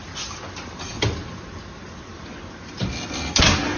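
A sharp knock about three and a half seconds in, after a lighter click about a second in, over a low steady background hum.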